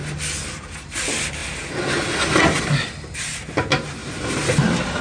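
Speed Queen clothes dryer drum turned by hand, its rim rubbing and scraping against the housing, with a sharp click about halfway through and a couple of lighter ones after. The drum rubbing is taken for the cause of the dryer's loud noise when it turns.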